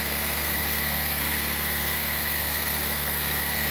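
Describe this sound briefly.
Large band sawmill running steadily: a deep, even motor hum with a thin, steady whine above it.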